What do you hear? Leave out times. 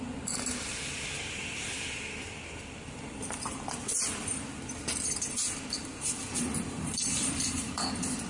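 A hand wire brush scrubbing a bus's bare rear wheel hub and studs in quick, regular strokes.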